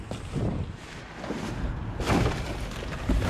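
Cardboard boxes and plastic trash bags being shifted and rummaged inside a metal dumpster, with rustling and low thuds; the loudest rustle comes about halfway through.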